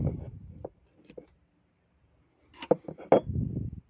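Small metal parts of a GM12F carburettor clinking against the aluminium carburettor body as it is handled, with a few sharp clicks about three seconds in and low rubbing noise of hands turning it.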